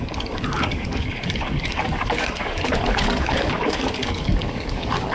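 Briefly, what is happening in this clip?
Hardtail mountain bike descending a loose, rocky trail: tyres crunching over gravel and stones, and the bike rattling, with frequent sharp knocks as it hits rocks.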